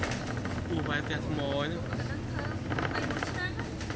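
Steady low rumble of a moving bus's engine and road noise heard from inside the cabin, with voices talking over it.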